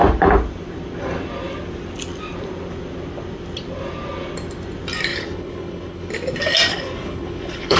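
Dishes and cutlery clattering: two sharp clinks about half a second in, then a quick cluster of knocks and clinks near the end.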